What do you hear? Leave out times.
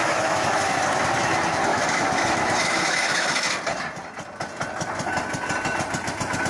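Small stationary engine on a mechanical drop-hammer pile driver running steadily with a rapid knocking, driving the winch that hoists the hammer.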